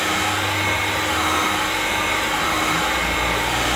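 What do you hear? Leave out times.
Handheld Gamma electric heat gun running steadily, its fan blowing hot air onto a flattened sheet of PVC pipe to soften it for moulding.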